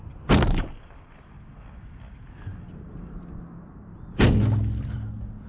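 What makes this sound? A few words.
bow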